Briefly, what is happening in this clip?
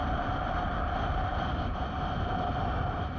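Wind rushing over a camera microphone in paraglider flight, with a faint steady whistle underneath.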